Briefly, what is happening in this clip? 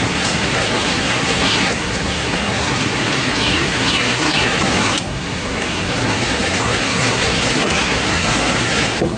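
Heavy rain pouring onto leafy bushes and trees, an even, steady hiss.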